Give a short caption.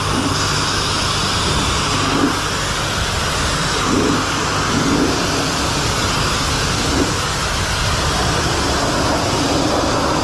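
High-pressure car-wash spray wand jetting water onto a pickup truck's windows and door panels: a loud, steady hiss of spray.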